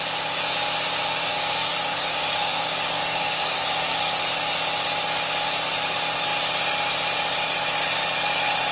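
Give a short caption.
Milling machine running steadily at a constant pitch, a steady hum of several tones with a high hiss.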